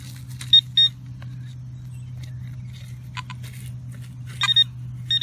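Handheld metal-detecting pinpointer probe giving short high-pitched beeps as it is worked through loose dug soil, sounding off on a small metal target: two quick beeps about half a second in and a rapid stutter of beeps near the end, over a steady low hum.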